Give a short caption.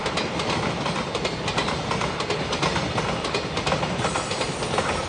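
JR Freight EF210 'Momotaro' electric locomotive passing with a long container freight train.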